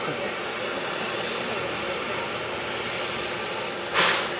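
Steam locomotive made up as Thomas the Tank Engine, standing and hissing steam steadily, with two short, louder bursts of steam: one at the start and one near the end.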